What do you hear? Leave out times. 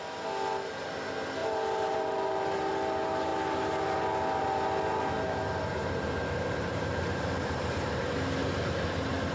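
Norfolk Southern freight locomotive horn sounding a chord of several tones.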